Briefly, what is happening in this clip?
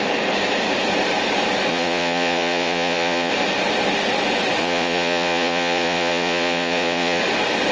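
Airbrush compressor and spray booth exhaust fan running, a steady, unchanging whir.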